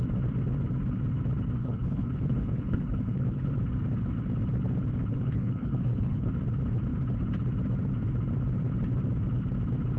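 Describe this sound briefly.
A car engine idling steadily, heard from the parked vehicle the camera is mounted in.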